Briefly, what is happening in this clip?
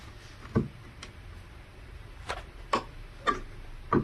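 Small metal camera-rig parts clicking and tapping as a ball head is twisted by hand onto a rig handle.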